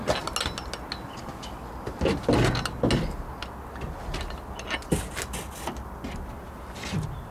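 A large plywood sheet being handled and pressed against a timber stud frame: scattered knocks and scrapes of wood on wood, the loudest about two seconds in, then a few fainter knocks.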